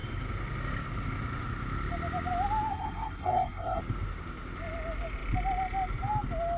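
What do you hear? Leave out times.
Motorcycle engine idling while stopped at an intersection.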